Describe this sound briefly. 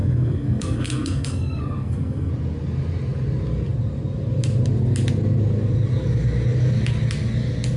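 Plastic clips of a Huawei Y6 II phone's housing clicking loose as a plastic opening pick is worked along the seam: sharp clicks, singly and in quick clusters of three or four, over a steady low hum.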